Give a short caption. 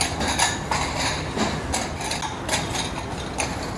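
Stacks of glazed ceramic bowls clinking and knocking together as they are lifted out of a wheelbarrow and set down, with irregular sharp clinks over a steady low rumble.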